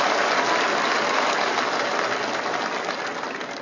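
A large crowd applauding at the close of a flag casting, the clapping dying away steadily over the last couple of seconds.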